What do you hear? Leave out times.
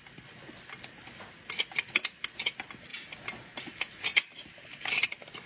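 Scattered clicks and light metallic clatter of a leak-down tester's fittings and air hose being handled while compressed air is fed slowly into the cylinder, over a faint steady hiss.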